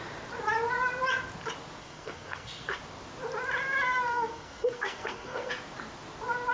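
Domestic cats chirping at birds through a glass door: drawn-out, bending chirps about a half, three and a half and six and a half seconds in, with short chirps between. This is the excited chirping of cats watching prey they cannot reach.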